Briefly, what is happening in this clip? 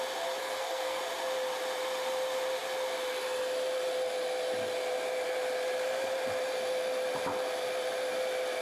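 Electric heat gun running steadily, a constant whine over the rush of blown air, with a couple of faint knocks. It is heating a metal clutch and bearing puller so that the expanded clutch will let its one-way bearing be pressed out.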